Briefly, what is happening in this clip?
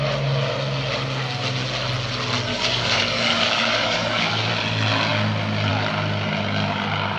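An Avro Lancaster's four Rolls-Royce Merlin engines running as it flies past.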